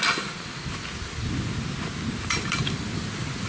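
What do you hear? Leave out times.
Tent pole and fabric being handled while a tunnel tent is taken down.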